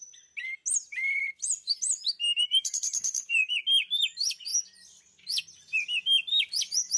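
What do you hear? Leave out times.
Hill blue flycatcher singing vigorously.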